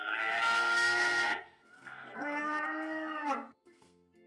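Cow mooing twice, two long calls of about a second and a half each, the second falling in pitch as it ends.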